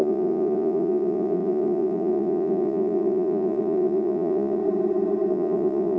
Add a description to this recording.
Metabolic Studio Sonic Division Archives: Recording of a hooting owl inside abandoned factory next to a large silo turned into an Aeolian Harp. Background droning tones are the harp itself which is a series of metal strings running along side the outside of silo. Two microphones are placed near the owl nest and near the aeolian harp/silo